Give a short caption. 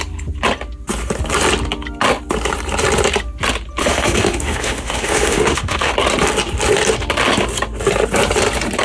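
Cardboard shipping box rustling as it is handled and tipped, with small paperboard contact-lens boxes sliding out and clattering onto a table in a run of sharp knocks and rustles.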